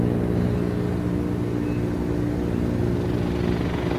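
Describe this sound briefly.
Air rescue helicopter approaching to land.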